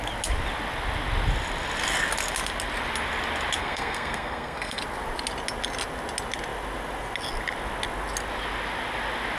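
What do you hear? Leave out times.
Via ferrata climbing gear clinking: carabiners and metal lanyard clips knocking against the steel cable and iron rungs as the climber moves up, heard as scattered sharp clicks over a steady hiss.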